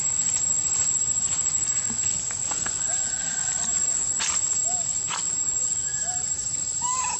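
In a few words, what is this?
animal call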